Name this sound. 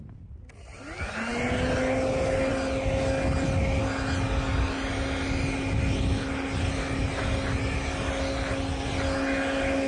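leaf blower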